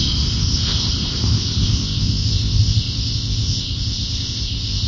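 Steady chorus of summer insects at dusk, a high pulsing trill, over a low steady rumble.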